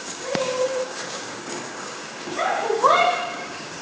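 A dog whimpering: a faint short whine about half a second in, then two short rising whines about two and a half to three seconds in.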